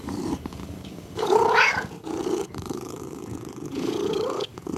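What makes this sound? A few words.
cat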